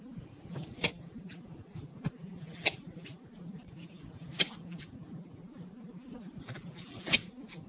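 Scissors cutting through bead-filled slime: four loud, sharp snips spaced a second and a half to two and a half seconds apart, with softer crunchy clicks between them, over a faint low hum.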